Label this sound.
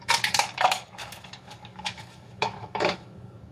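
plastic bottle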